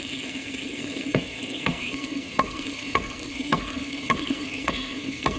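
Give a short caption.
A wooden stake being driven into the ground with a wooden club.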